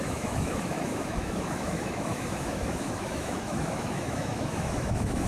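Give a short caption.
River water rushing and churning over a weir: a steady, loud sound of white water.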